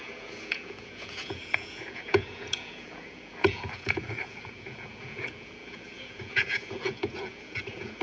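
Close-up eating sounds of someone eating saucy noodles: chewing and slurping with an open mouth, and a fork clicking and scraping in a plastic bowl, in short sharp bursts over a steady background hum.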